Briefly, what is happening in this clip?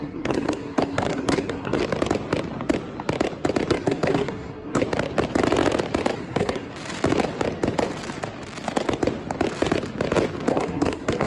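Fireworks and firecrackers going off in a dense, unbroken barrage.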